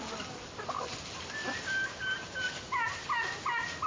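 Domestic turkeys calling: a few short, high, steady peeping notes about halfway through, then four loud calls in quick succession near the end.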